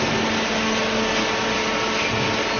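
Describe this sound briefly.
A horizontal cardboard baler and its feed conveyor running: a steady mechanical hum with a constant low drone and no distinct strokes or knocks.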